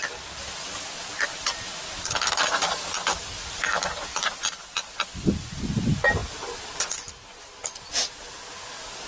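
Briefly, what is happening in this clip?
Broth with pork-stuffed snails simmering in an aluminium pot: irregular small pops and clicks as bubbles burst against the shells.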